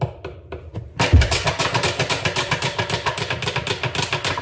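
Water glugging out of an upturned plastic drinking-water bottle onto a tablespoon. A loud, rapid run of gulps starts about a second in, as air bubbles back into the bottle.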